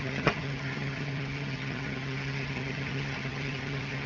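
A garden hoe strikes the soil once, a sharp thud about half a second in, over a steady low hum.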